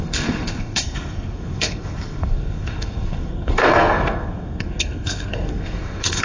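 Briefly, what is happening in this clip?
Scattered clinks and knocks of dishes and cutlery.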